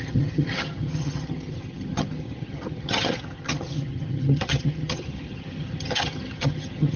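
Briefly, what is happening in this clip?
Metal digging tool striking and scraping into packed crawl-space soil by hand.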